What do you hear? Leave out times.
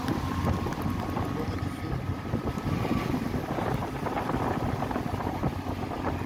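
Vehicle running along a rain-soaked, flooded road: steady engine and tyre noise through water, with wind buffeting the microphone.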